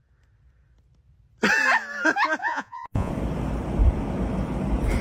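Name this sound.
cat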